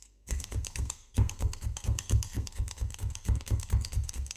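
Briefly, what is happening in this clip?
A needle felting tool stabbing rapidly down through wool into a bristle brush mat.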